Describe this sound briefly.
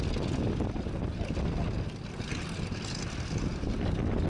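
Douglas DC-3 Dakota's twin radial piston engines running as the aircraft taxis, a rough, steady propeller drone that swells and eases a little in loudness.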